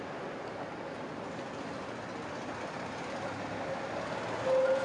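Street traffic noise with a tram running, steady throughout, and a brief pitched tone near the end that is the loudest moment.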